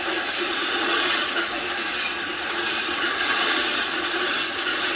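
Freight cars of a long train passing at about 60 mph: a loud, steady clatter and rattle of steel wheels on the rails and of the cars themselves.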